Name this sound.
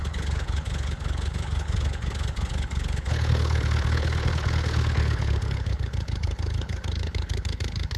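airplane engine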